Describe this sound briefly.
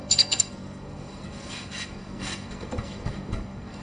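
Metal hand tools clinking.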